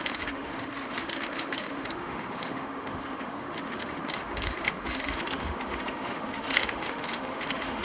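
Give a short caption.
Road bicycle rolling on rough asphalt.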